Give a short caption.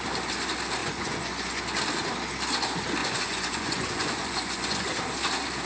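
Round-bale unwinder running: its chain conveyor and the hay elevator rattle and clatter steadily as the round bale is unrolled, over the continuous low hum of a tractor engine.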